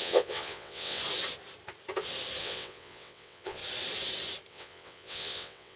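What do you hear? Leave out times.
Homemade spot welding machine slid and shifted across a wooden tabletop.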